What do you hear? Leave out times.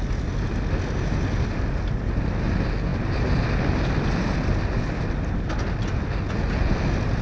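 Diesel engine of a JCB tracked excavator running as it digs sand, under strong wind buffeting the microphone.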